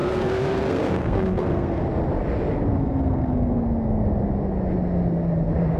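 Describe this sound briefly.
Suzuki GSX-R sportbike's engine pulling along at road speed, mixed with steady wind rush on the bike-mounted camera.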